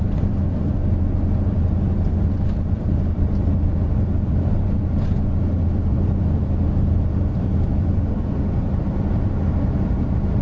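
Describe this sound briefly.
Isuzu Gala III coach's 12PE1 V12 diesel engine running under way: a steady low drone with an unchanging pitch throughout.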